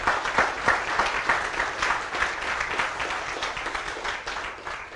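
Audience applauding: many people clapping at once, slightly fading toward the end.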